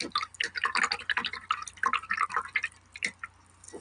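Paintbrush being swished and tapped in a glass cup of rinse water: a quick, irregular run of small clicks and splashes.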